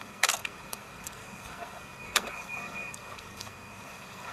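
Wooden beehive box knocking as it is worked loose and lifted off the hive stack: a quick rattle of sharp wooden knocks about half a second in, then a single sharp crack about halfway through.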